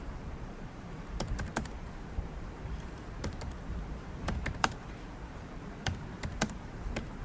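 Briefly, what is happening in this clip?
Typing on a computer keyboard: slow, uneven keystrokes in short spurts with pauses between, over a low steady hum.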